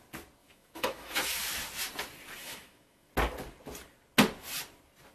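Plastic knocks and a sliding scrape as the cylindrical filter and spring-loaded bottom cover of a Xiaomi Mi 3H air purifier are fitted back into the housing: a knock about a second in, a rubbing scrape for a couple of seconds, then two sharp knocks about a second apart.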